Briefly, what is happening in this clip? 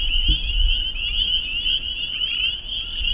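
A dense chorus of frogs, rapid high repeated calls running together without a break, over a low rumble.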